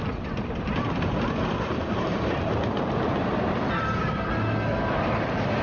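A wooden roller coaster train running along its wooden track: a steady rumble with a rapid clatter of wheels over the track.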